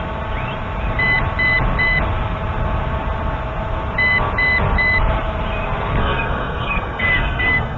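Low-battery warning of the MJX Bugs 5W drone's radio controller: short high beeps in groups of three, repeating about every three seconds. The alarm signals that the flight battery is running low.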